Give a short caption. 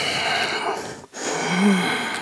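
A man breathing audibly with the effort of a standing leg-kick exercise: three long breaths in and out, the last carrying a short voiced grunt.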